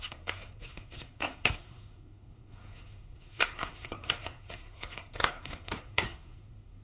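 A tarot deck being shuffled by hand: quick runs of card clicks and slaps in three spells, with short pauses between them.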